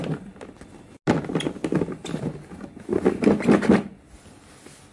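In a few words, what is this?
plastic jar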